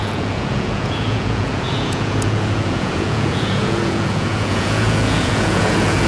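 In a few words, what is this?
traffic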